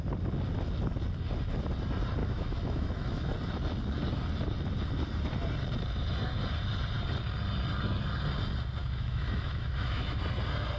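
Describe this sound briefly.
Steady engine, tyre and wind noise of a car driving along a road.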